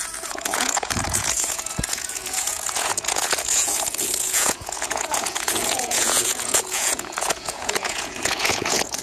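Dense rustling and crackling handling noise from fingers rubbing over a phone's microphone while the phone is covered, with many small clicks throughout.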